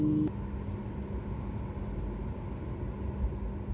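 Cabin noise of a Boeing 737 airliner taxiing: a loud steady drone with overtones cuts off suddenly about half a second in, leaving a quieter, even low rumble with a faint steady hum from the engines.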